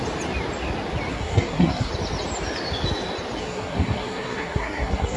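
Outdoor ambience of wind gusting on the microphone as an uneven low rumble, with a few faint bird chirps and calls scattered through it.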